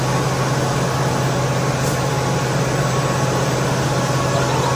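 WAP-7 electric locomotive running with a steady low hum as it pulls slowly out, hauling its train.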